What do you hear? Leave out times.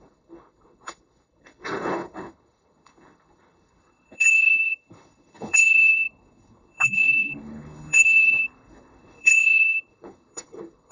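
Small neodymium magnetic balls clicking and snapping together as sheets of them are joined and pushed across a tabletop.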